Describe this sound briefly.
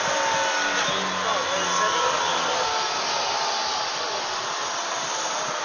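Radio-controlled model car running on a dynamometer: a high motor whine that slowly falls in pitch.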